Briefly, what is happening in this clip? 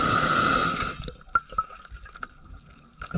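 Scuba diver breathing through a regulator underwater.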